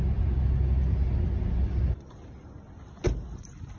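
Loud low rumble of a moving vehicle heard from inside its cabin, cutting off suddenly about two seconds in. It is followed by quieter outdoor sound with one sharp knock a little after three seconds.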